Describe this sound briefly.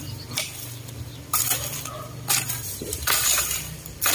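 Hand hoe chopping into dry, stony soil.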